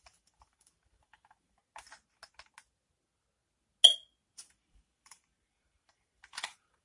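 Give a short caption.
Scattered light clicks and rustles of a hot glue gun, a floral foam block and silk flowers being handled while gluing.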